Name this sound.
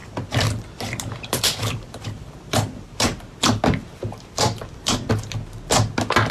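slime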